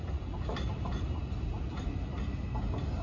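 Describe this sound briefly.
New York City subway train running through the station: a heavy steady rumble with sharp clacks of the wheels over rail joints.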